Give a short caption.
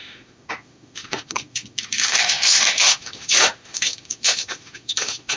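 Upper Deck hockey card pack wrapper being torn open and crinkled in the hands.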